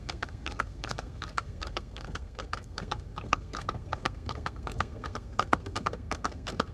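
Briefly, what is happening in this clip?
Horse-drawn cart on the move: hooves clip-clopping and the wagon rattling in a steady, rapid clatter of sharp knocks over a low rumble.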